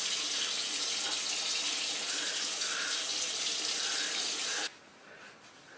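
Bathroom sink faucet running in a steady stream, shut off abruptly about four and a half seconds in.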